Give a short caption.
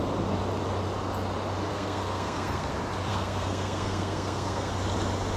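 Steady rush of small waves breaking and washing up a sandy beach.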